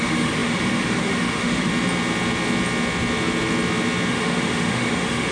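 Steady electrical hum with faint hiss, unchanging throughout: background room tone with no distinct sound event.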